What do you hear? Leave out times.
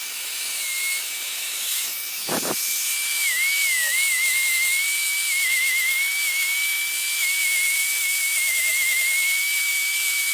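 Handheld angle grinder with a sanding disc sanding carved teak wood. A high motor whine sags and wavers in pitch each time the disc is pressed into the wood, over a steady hiss of sanding.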